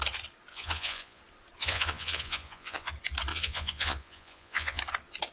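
Computer keyboard being typed on in quick runs of keystrokes with short pauses between them, as a terminal command is written and entered.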